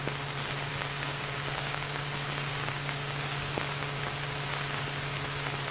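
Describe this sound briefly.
Steady hiss with a low hum underneath: the background noise of an old film soundtrack, with a couple of faint clicks.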